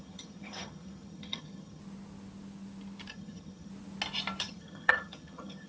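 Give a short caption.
Hand hammer striking a spring-steel knife on a steel anvil.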